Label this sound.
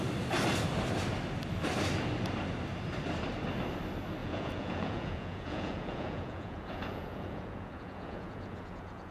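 subway train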